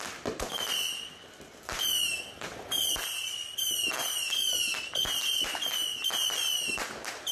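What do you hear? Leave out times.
Fireworks going off: a rapid string of sharp bangs and crackles from fountains and aerial shells.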